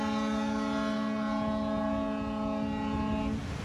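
Ship's horn sounding a long, steady multi-tone blast that cuts off about three and a half seconds in.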